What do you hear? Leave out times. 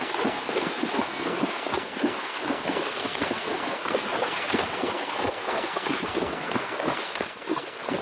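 Horses wading through shallow lake water, their legs churning up a steady, irregular splashing.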